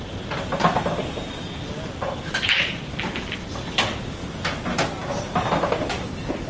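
Pool hall background: scattered sharp knocks and clicks at irregular intervals, with faint murmured voices in between.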